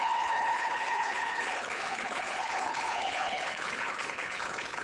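Audience applauding loudly, with a few long held cheering calls over the clapping. The applause fades near the end.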